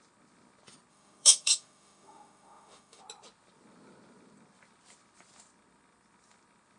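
Palette knife scraping through oil paint: two sharp, loud scrapes close together about one and a half seconds in, then a scatter of softer short scrapes and clicks.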